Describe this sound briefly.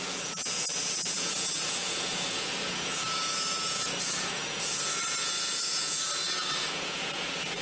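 A run of sharp wooden knocks as the joint pieces are handled and knocked apart.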